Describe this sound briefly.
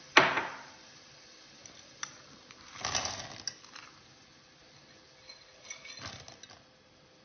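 Chopped onion sizzling in hot oil in a pot.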